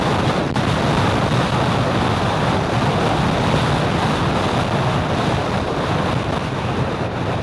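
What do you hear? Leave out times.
Steady wind rush on the microphone mixed with road and traffic noise, from a camera on a vehicle moving along a busy road.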